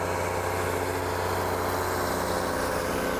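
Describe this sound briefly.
Diesel engines of a State Railway of Thailand diesel railcar set running under power as it pulls away from the platform.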